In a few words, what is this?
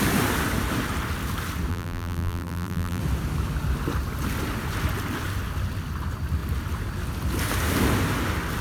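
lake waves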